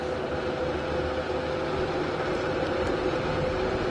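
Phantomgogo Commuter R1 electric scooter riding over cracked asphalt: a steady road rumble with a thin, steady whine from its 450-watt brushless hub motor.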